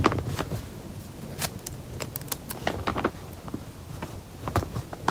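Clear sticky tape and paper being handled and pressed down: irregular soft crinkles, taps and clicks.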